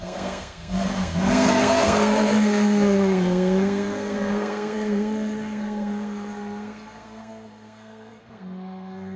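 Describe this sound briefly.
Rally cars at full stage speed on a gravel road, in two separate passes.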